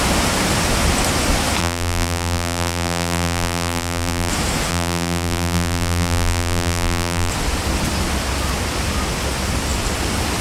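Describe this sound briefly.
Wind rustling through the leaves of autumn trees, a steady hiss.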